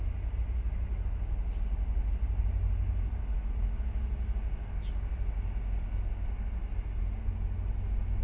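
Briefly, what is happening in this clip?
Low, steady rumble of a large container ship's engines and exhaust as it passes close by.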